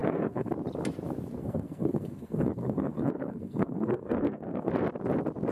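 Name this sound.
hay mower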